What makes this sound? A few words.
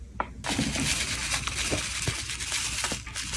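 paper bag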